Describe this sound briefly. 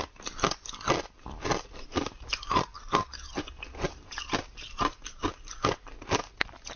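Close-miked ice eating.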